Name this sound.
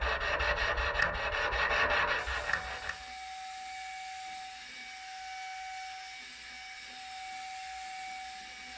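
paint sprayer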